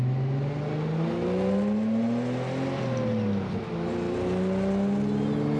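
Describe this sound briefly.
Datsun 280Z's 2.8-litre fuel-injected straight-six accelerating through the gears, heard from inside the cabin.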